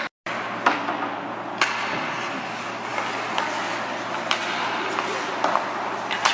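Ice hockey rink sound during a youth game: a steady din of the arena with sharp clacks of sticks and puck about once a second. The sound cuts out completely for a moment near the start.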